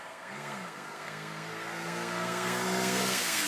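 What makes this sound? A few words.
motorcycle engine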